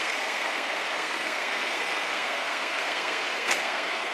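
Steady hiss of an Airbus A330-300's GE CF6-80E1A3 turbofans at taxi idle, with one sharp click near the end.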